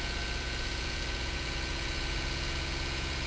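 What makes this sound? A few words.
bus engine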